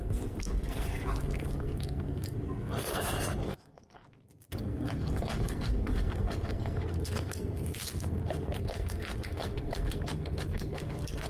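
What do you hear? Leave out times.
Close-miked eating by hand: chewing and wet mouth smacks over rice and curry, with fingers squishing and mixing rice in the gravy on the tray.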